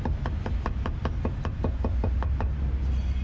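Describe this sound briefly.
Cleaver chopping cooked pork offal on a thick round wooden chopping board.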